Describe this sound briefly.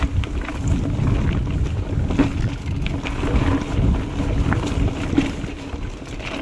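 Mountain bike ridden along dirt singletrack: wind rushing over the microphone and a low rumble of riding, with frequent small clicks and rattles from the bike over bumps.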